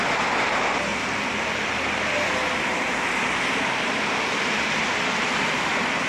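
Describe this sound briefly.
Tatra T3 tram passing along a wet street over the hiss of tyres on wet road, with a whine that rises slowly in pitch.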